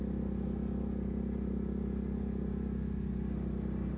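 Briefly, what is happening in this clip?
ATV engine running steadily under throttle as the quad rides along a dirt trail, heard from the rider's seat.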